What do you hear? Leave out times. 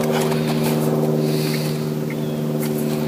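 Hoofbeats of an American Quarter Horse gelding moving on soft arena dirt, faint under a steady low hum that holds throughout.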